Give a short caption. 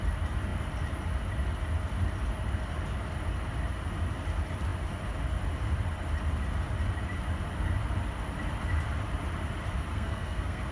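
Underground airport shuttle train running through a tunnel, heard from inside the car: a steady deep rumble with a hiss of rolling noise over it.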